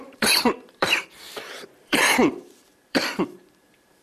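A man coughing in a fit of five sharp coughs, spaced unevenly over about three seconds.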